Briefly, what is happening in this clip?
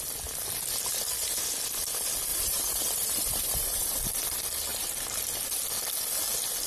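Chicken pakora pieces sizzling as they are dropped into hot oil in an aluminium kadai, a loud steady frying hiss.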